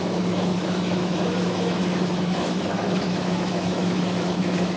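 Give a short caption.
A steady low hum with an even rushing hiss over it, unchanging in level.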